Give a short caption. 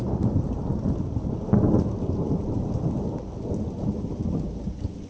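Long rolling peal of thunder.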